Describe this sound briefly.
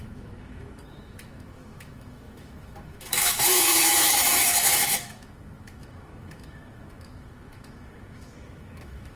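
Clockwork spring mechanism of a tinplate swinging-canoe ride toy.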